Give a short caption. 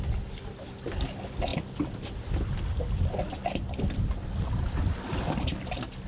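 Wind buffeting the microphone in an uneven rumble, with water slapping irregularly against the hull of a drifting fishing boat.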